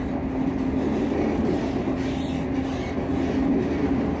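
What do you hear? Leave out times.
Class 170 Turbostar diesel multiple unit heard from inside the vestibule while running: a steady hum of the underfloor diesel engine over the rumble of wheels on rail.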